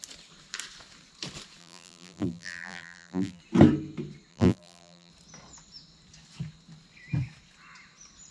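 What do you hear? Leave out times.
Scattered knocks and faint chirps.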